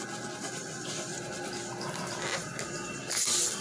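Pen scratching and rubbing on paper while drawing, over a steady faint hum, with a louder brief rustle about three and a half seconds in.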